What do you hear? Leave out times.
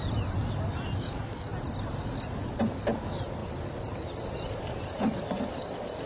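Insects chirping in a high, repeating pattern over a steady hiss, with scattered faint clicks and knocks.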